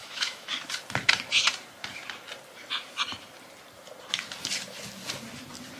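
A toy poodle tugging and mouthing at a plush toy: faint, irregular short scuffling and breathy sounds.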